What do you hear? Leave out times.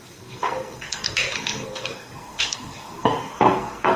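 Light clicks and taps of 3D-printed plastic vertebra models being handled, as pieces are pulled off a stack and set down on a wooden table: about a dozen separate knocks, in small clusters.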